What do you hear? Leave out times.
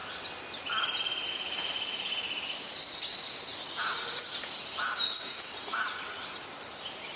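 Birds chirping and calling: quick high chirps, short downward-sweeping calls and a few held notes.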